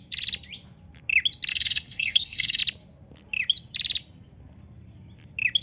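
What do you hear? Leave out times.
Female prenjak calling.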